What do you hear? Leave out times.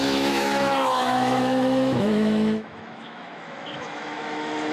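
Subaru BRZ SP3 race car's two-litre flat-four boxer engine running at speed as the car passes.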